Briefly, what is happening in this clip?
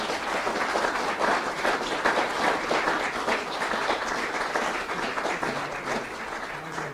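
Audience applauding.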